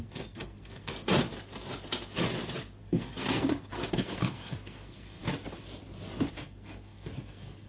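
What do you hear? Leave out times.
Hands working inside a large cardboard box, rustling plastic wrapping and cardboard packing, with sharp knocks scattered irregularly throughout. A steady low hum runs underneath.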